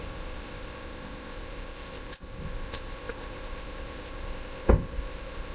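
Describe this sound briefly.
Small plastic clicks and taps as a capsule Plarail toy locomotive of Boco is turned over in the fingers.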